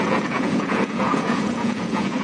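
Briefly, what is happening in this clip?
Intercity bus engine and road noise heard from inside the passenger cabin.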